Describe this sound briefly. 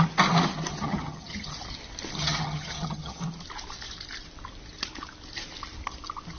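Metal dishes and a pot being washed by hand: scattered clinks and scrapes with water splashing and pouring.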